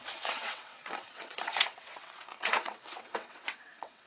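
Plastic wrapping crinkling and crackling in a string of short, irregular rasps as small toy packages are worked open by hand.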